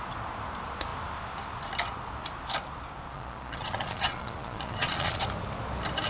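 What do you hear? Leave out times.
A long-handled rake scraping and clattering through stones, silt and debris in a shallow brook, raking out a channel for the water.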